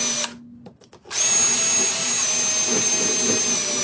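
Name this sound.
drill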